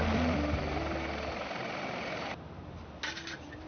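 Helicopter running with its rotor turning: a loud, even rushing noise that cuts off sharply about two and a half seconds in, followed by quieter sound with a couple of sharp knocks.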